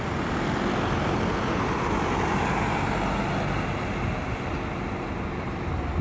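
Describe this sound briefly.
Idling bus engines making a steady low hum under general traffic noise.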